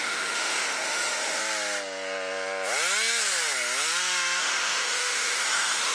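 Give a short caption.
Husqvarna T540 XP top-handle two-stroke chainsaw running at high revs as it cuts through a maple trunk, its engine speed dipping and picking back up several times as the chain loads in the wood.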